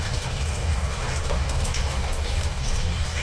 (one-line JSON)
{"title": "Cdad. Jardin Lomas de Palomar, Buenos Aires, Argentina - rain in my garden", "date": "2016-07-02 18:08:00", "description": "I left my Zoom H2 under the eave for some minutes while rain was falling. There's a distant plane, some very weird-sounding dogs barking, some birds, and lots of drips and drops everywhere.", "latitude": "-34.59", "longitude": "-58.59", "altitude": "24", "timezone": "America/Argentina/Buenos_Aires"}